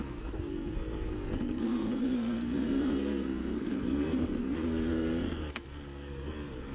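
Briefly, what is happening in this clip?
Dirt bike engine under way, revving up and easing off again and again as the throttle is worked along the trail, with several brief drops in revs.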